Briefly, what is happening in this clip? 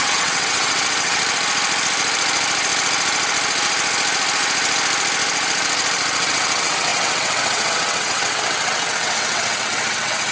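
Wood-Mizer LT15 portable band sawmill running steadily on its gas engine while its band blade cuts a white oak log into boards.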